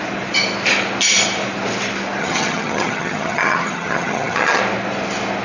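A plate and spoon being handled and set down: a few clinks and knocks of crockery and cutlery, the sharpest about three and a half seconds in, over a steady low hum.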